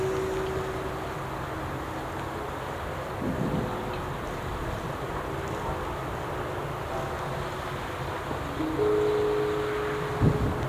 New Years Eve in Tsuji, Rittō-shi, Shiga-ken, Japan - New Year 2018 Temple Bells and Fireworks
New Year's eve recording in a field in Japan. We can hear temple bells, traffic, trains, and other sounds. At midnight nearby fireworks and a neighbor's firecracker announce the new year. Recorded with an Audio-Technica BP4025 stereo microphone and a Tascam DR-70D recorder mounted on a tripod.